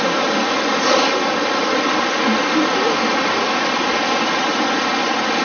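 Steady rushing of a small rocky creek, an even hiss of water over stones, with one brief louder noise about half a second in.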